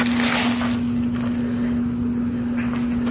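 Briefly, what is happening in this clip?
A steady low hum throughout.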